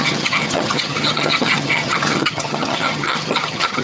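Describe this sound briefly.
Knife blade scraping and clicking against a scallop shell as the adductor muscle is cut to pry it open: a run of short scratchy squeaks and clicks over a steady hiss.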